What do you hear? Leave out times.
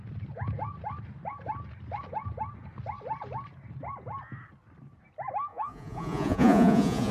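Plains zebras calling.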